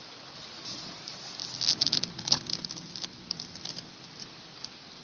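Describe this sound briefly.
Steady rain with drops ticking sharply on a nearby surface.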